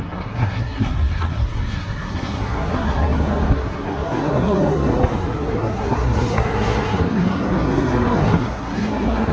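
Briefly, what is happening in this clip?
Wind rushing over the microphone of a car moving at highway speed, with road and tyre noise underneath.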